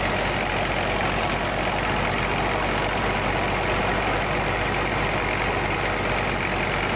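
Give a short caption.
Tractor-driven Yunas wheat thresher running steadily and loudly under load as wheat is fed in, its threshing drum, belts and fan going together with the tractor engine that drives it.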